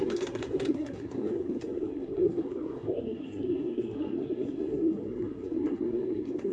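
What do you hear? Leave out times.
Banarasi domestic pigeons cooing, several birds overlapping in a continuous low murmur of coos.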